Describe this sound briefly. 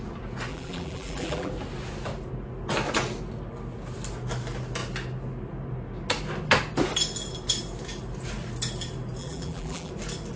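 Scattered sharp knocks and clicks of things being handled and set down on a desk.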